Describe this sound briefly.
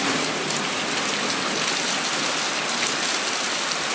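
Heavy thunderstorm rain pouring steadily onto the ground and surfaces around a porch.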